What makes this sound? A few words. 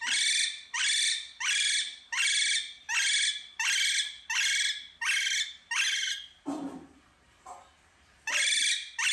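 parakeet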